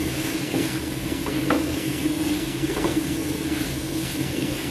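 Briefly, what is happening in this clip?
An egg frying in with cauliflower bhaji in a pan: a steady sizzle as it is stirred, with a few sharp knocks of the utensil against the pan.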